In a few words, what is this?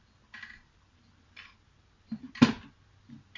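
clock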